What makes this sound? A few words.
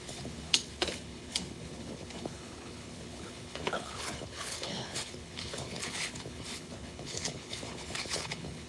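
baking tray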